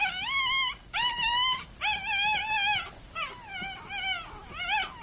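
Newborn Rat Terrier–Chihuahua cross puppies, three days old with eyes still closed, crying in a run of about seven high-pitched squealing cries. The first three are long and wavering and the rest come quicker and shorter.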